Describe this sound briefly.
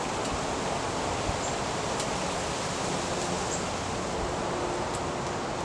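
Steady, even rushing noise of outdoor ambience.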